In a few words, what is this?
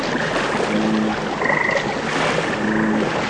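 frog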